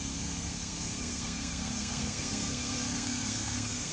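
A steady low engine hum, holding an even pitch, over a constant background hiss.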